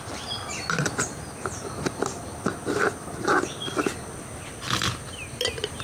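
Dried amla (Indian gooseberry) pieces and glass jars being handled, with lids put on: a string of short, separate knocks and clicks. Birds chirp faintly.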